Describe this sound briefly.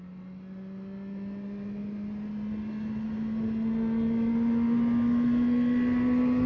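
Honda CBR650R's inline-four engine pulling steadily in one gear, its pitch and loudness rising slowly as the revs climb.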